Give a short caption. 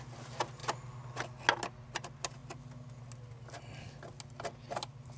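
Irregular sharp plastic clicks and light rattles of engine wiring-harness connectors and clips being worked loose by hand, over a steady low hum.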